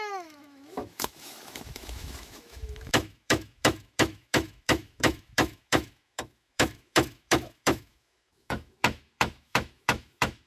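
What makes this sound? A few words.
strikes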